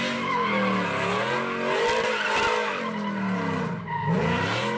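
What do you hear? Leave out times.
Pickup truck doing donuts.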